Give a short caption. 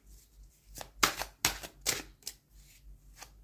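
A tarot deck being shuffled by hand, packets of cards dropped from one hand into the other.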